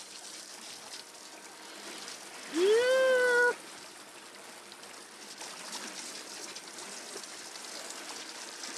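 Water from a boat's washdown hose running and trickling over a fish-cleaning board as a mahi-mahi fillet is rinsed. About two and a half seconds in, a voice gives a short rising note, held for about a second, which is the loudest sound.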